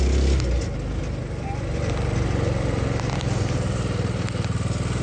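Small gasoline go-kart engine running; its note drops about a second in and then settles into a steady, even putter as the kart comes to a stop and idles.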